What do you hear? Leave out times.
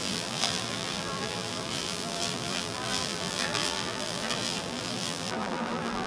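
A spatula stirring and scraping chopped vegetables in a large steel pot, with a light sizzle of frying underneath and many short scrapes against the metal.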